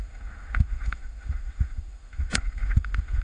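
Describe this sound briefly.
Mountain bike clattering along a rough forest trail: irregular knocks and rattles over a steady low rumble of wind and riding noise on the camera microphone.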